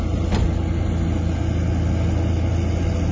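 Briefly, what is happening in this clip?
Diesel engines of heavy earthmoving machines running steadily: a road roller close by, with a bulldozer and backhoe working beyond.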